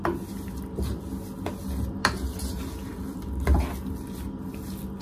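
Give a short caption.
A black plastic spatula stirring pineapple chunks into thick rava kesari in a nonstick pot, with soft squishing and a few light taps of the spatula against the pan.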